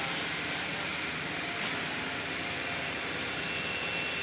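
Woodmaster single-head automatic-tool-change CNC router running, its spindle cutting wooden furniture parts with the dust extraction drawing: a loud, steady machining noise. A thin high whine joins it about three and a half seconds in.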